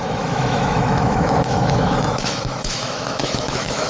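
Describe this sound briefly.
Fountain fireworks spewing sparks with a steady rushing hiss full of sharp crackles.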